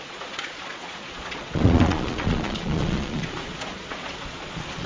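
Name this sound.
thunderstorm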